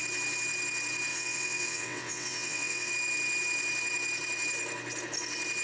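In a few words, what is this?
metal lathe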